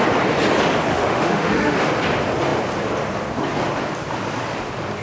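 A congregation sitting down in the pews: a broad wash of rustling and shuffling that starts at once and slowly dies away.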